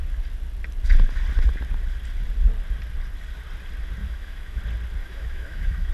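Steady low rumble with a few knocks about half a second in: handling noise of a handheld camera carried while wading through shallow water.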